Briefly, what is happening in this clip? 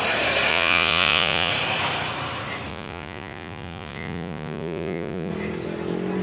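Street traffic: motor vehicle engines passing and changing pitch as they speed up and slow down.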